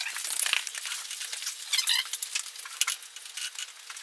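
A loaded hiking backpack being hoisted onto someone's back and strapped up: nylon fabric rustling, with buckles and strap webbing clicking and scraping at irregular moments. A faint steady hum runs underneath.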